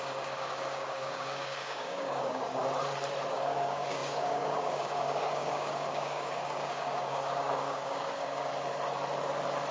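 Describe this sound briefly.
Hand-held stick blender running steadily, its motor whirring as the blade purées strawberries and sugar in a stainless steel bowl.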